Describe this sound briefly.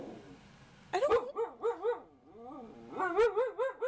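Siberian husky 'talking': a long wavering moan.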